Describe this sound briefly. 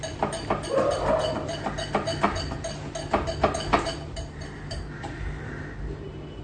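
A whisk beating a crushed-Oreo and milk cake batter in a ceramic bowl.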